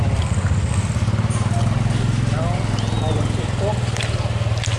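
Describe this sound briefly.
A small engine running steadily at idle.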